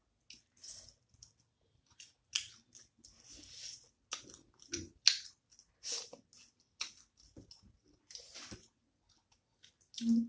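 Close, wet chewing and biting of bony local chicken curry eaten by hand with rice: irregular lip smacks and mouth clicks.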